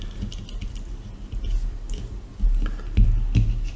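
Fingers pressing a small pouch battery down into a plastic intercom case: soft rubbing and handling noises with scattered light clicks, and a few louder low knocks about three seconds in.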